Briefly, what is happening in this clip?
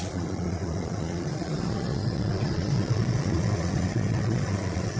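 Shantui SE135 crawler excavator's diesel engine running steadily as it swings and works its bucket while loading a dump truck.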